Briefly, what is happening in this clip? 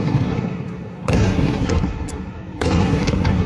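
Aerial firework shells bursting.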